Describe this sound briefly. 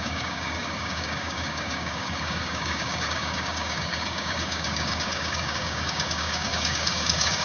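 Kubota AR90 rice combine harvester running steadily while cutting rice.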